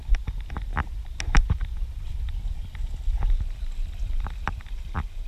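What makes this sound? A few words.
footsteps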